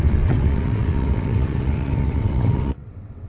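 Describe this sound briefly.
A car driving, its engine and road noise heard as a steady low hum.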